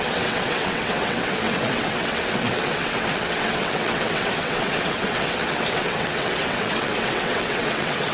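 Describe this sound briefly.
Steady rain falling, an even hiss of drops that holds at the same level throughout.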